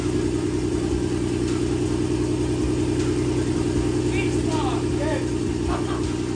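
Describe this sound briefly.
Nissan Skyline R32 GT-R's RB26DETT twin-turbo straight-six, rebuilt with forged internals, idling steadily.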